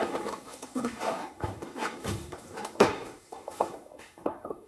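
Bread machine's sheet-metal baking chamber being pushed down into its plastic housing by hand, scraping and knocking as it rides over the small metal catches. One sharp knock about three seconds in is the loudest, with several lighter clicks after it.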